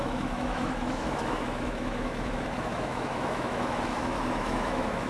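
Sport bike's engine idling at a standstill, mixed with steady road-traffic noise around it.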